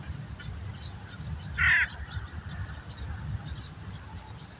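A crow gives one short caw about two seconds in, over faint high chirping of small birds and a steady low rumble. A few faint whistled bird notes come near the end.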